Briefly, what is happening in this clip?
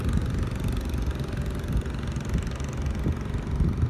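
Wind rumbling on the microphone over the steady running of a boat engine on the river, with a few sharper buffets.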